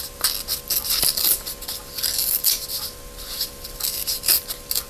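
Paper being cut with scissors: a few scattered, irregular snips with light paper rustling between them, the sharpest snip about two and a half seconds in.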